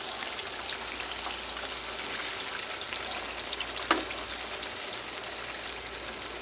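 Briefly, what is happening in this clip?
Breaded chicken wings deep-frying in hot oil in a pan: a steady sizzle with scattered small crackles.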